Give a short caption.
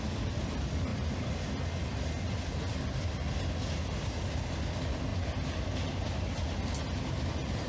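CSX mixed freight train passing close by: a steady low rumble of boxcars and tank cars rolling on steel wheels, with a few sharp clicks from the wheels on the rails.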